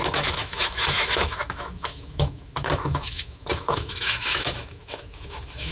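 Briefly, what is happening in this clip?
Hands handling a CD, its case and booklet.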